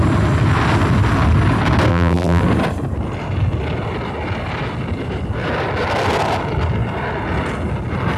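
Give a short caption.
Wind rushing over the microphone with tyre and road noise from a converted electric motorcycle on the move, with no engine running.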